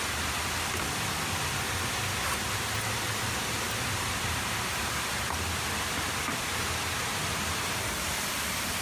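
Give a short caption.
Steady rushing of a waterfall, a dense even roar of falling water.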